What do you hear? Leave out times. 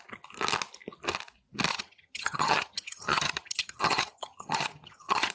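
Close-miked chewing of raw Styela plicata sea squirts, their tough skins crunching in quick, irregular bites with wet mouth sounds.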